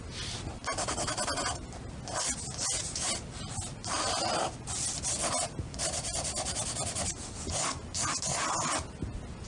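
Pencil scribbling and shading on paper: a series of irregular scratchy strokes of varying strength.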